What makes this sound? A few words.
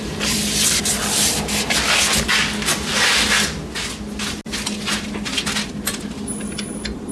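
cloth wiping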